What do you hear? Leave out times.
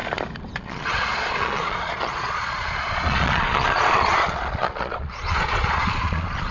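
Kyosho Fazer VE-X 1:10 electric RC car driving over wet, gritty asphalt and gravel. Its motor and tyre noise swell and fade several times as it accelerates and passes.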